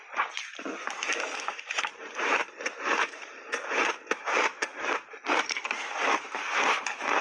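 A mouthful of crunchy frozen shaved ice coated in milk powder being chewed: a dense, irregular run of crisp crunches and crackles.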